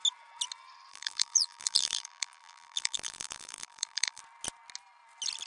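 Tarot and oracle cards being handled: drawn off the deck and laid down on a cloth-covered table, a scattered run of short papery snaps and swishes.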